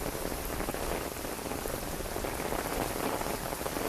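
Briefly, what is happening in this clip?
Heavy rain pouring onto wet stone paving and onto an umbrella held overhead. It makes a steady dense hiss with countless close drops ticking on the umbrella.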